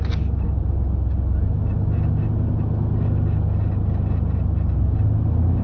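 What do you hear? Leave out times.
1974 Chevy pickup's engine running at idle, a steady low rumble heard from inside the cab, swelling slightly now and then.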